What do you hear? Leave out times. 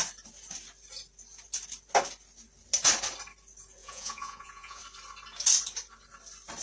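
Kitchen cleaning at a stainless steel sink: scattered knocks and clatters of items being picked up and set down.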